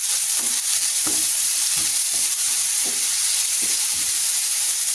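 Shredded cabbage, carrot and capsicum sizzling in hot oil in a non-stick frying pan while a spatula stirs and scrapes them in repeated strokes about twice a second. The vegetables are being lightly stir-fried to a half-cooked stage.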